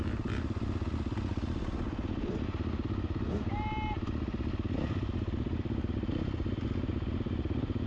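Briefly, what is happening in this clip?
Enduro dirt bike engine idling steadily.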